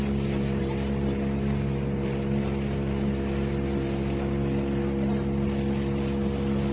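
Speedboat engine running steadily at an even pitch while the boat is under way, with a rush of wind and water over it.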